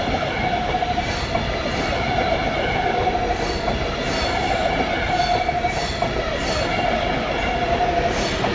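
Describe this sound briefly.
A London Midland Class 350 electric multiple unit rolls over the tracks with a steady rumble.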